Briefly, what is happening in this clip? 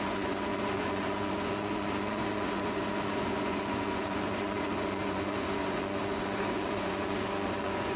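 Steady machine hum, held at one unchanging pitch with several fixed tones over a rushing noise, like machinery running at constant speed.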